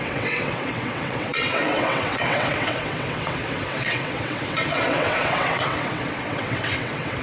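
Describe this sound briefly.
A metal slotted spoon stirring and turning rice in an aluminium pot.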